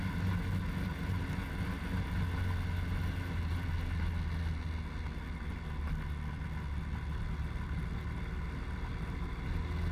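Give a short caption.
Honda Dax 70's small four-stroke single-cylinder engine running under way.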